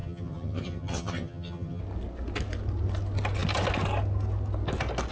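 Crunching and clicking as a motorbike is handled and rolled on a gravel road shoulder, with a denser burst of crackling about three and a half seconds in, over a steady low rumble.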